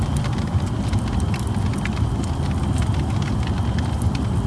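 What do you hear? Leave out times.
Light rain falling on a tarp shelter, a steady hiss with scattered small ticks, mixed with a small wood fire burning in an earthen fire pit.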